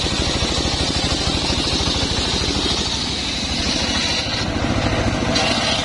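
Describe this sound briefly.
Engine-driven homemade circular sawmill running steadily.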